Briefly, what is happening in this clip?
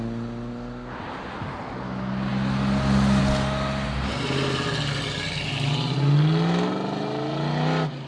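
Car engines accelerating hard and shifting gears as cars drive past, each revving up and dropping back in pitch.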